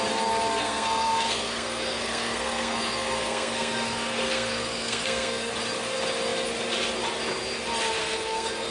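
Steady whirring drone of an electric motor-driven fan, with a light clack about eight seconds in.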